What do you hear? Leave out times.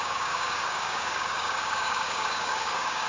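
2014 Yamaha V Star 250's small air-cooled V-twin engine idling steadily, just after being started.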